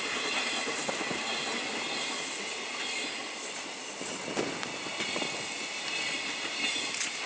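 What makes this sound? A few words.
freight train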